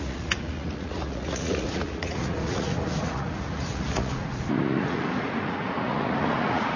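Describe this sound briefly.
Outdoor street ambience with road traffic.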